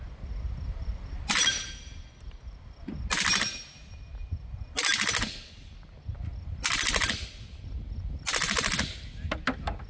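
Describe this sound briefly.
Suppressed 9mm MP5 submachine gun firing six short full-auto bursts, each a rapid string of shots, with a few light clicks after the last burst.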